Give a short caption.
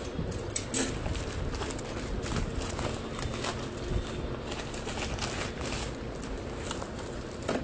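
Plastic courier mailer bag crinkling and rustling as it is handled and turned over, with scattered sharper crackles.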